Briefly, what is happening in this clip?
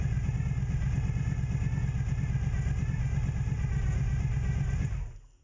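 Low-compression Chevrolet Gen V 454 big-block V8 on a run stand running steadily through open headers, loud and unmuffled.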